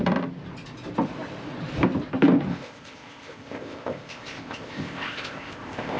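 Wooden cabinet drawers and doors in a catamaran's cabin knocking against their frames in a series of irregular knocks, loudest around two and a half seconds in, over a steady background noise. The drawer will not stay latched and keeps banging loose as the boat moves.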